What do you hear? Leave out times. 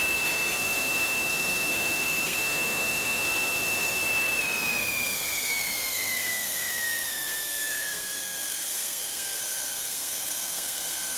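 JetJoe 1400 model jet turbine engine running, a loud whine over a steady roar.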